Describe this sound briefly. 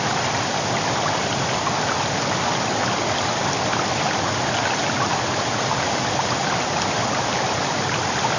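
Waterfall and the water running over the rocks below it, a steady, unbroken rush.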